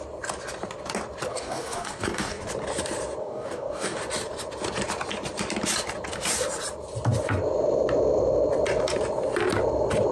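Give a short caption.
Paper inserts and a cardboard box being handled: card and paper scraping, rubbing and rustling, with many short sharp clicks and taps.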